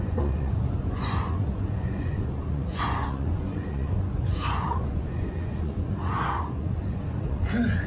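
A man breathing out in short, sharp puffs, five of them about a second and a half apart, in time with his dumbbell goblet squat reps.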